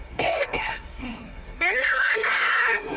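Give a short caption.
People's voices.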